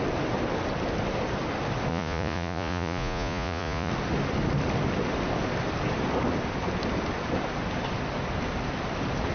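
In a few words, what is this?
thunderstorm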